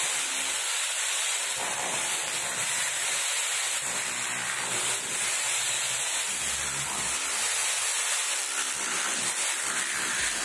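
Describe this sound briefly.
INGCO 1500 W rotary hammer with a flat chisel bit running continuously, chipping concrete off a reinforced column.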